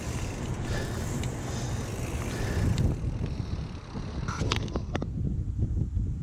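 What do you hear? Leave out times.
Wind rumbling over the microphone of a camera on a moving mountain bike, with tyre and ride noise.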